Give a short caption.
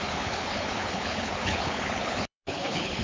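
Steady rush of water from a mountain stream running over rocks.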